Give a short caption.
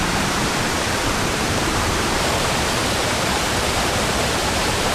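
Steady rush of water running over rocks in a stream, an even hiss with no distinct events.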